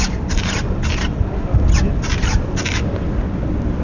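Handheld camera handling noise: about six short rustling rubs close to the microphone in the first three seconds, over a steady low rumble.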